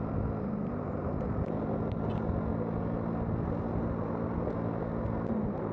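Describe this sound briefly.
Motor scooter engine running steadily as it rides along a road.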